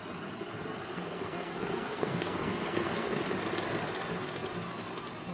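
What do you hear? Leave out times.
Electric stand mixer running, its flat beater creaming butter and sugar in a stainless steel bowl.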